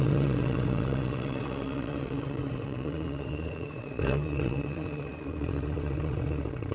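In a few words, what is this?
RC toy tractor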